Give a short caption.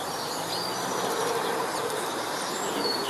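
Garden birdsong: a songbird sings short phrases of quick, evenly spaced high notes, repeated in spells with pauses between, over a steady low background noise.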